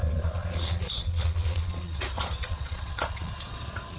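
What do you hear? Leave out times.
Siberian husky puppies munching food out of a stainless steel bowl: irregular crunching, smacking and sharp clicks against the metal, over a steady low hum.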